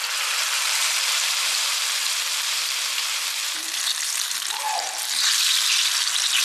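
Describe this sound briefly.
Banana cake batter frying in hot oil in a frying pan, a loud steady sizzle, with chopsticks turning the pieces.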